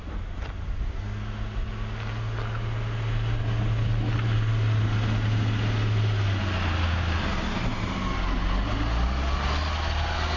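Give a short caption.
Diesel engine of a wheel loader clearing snow, running loud and close.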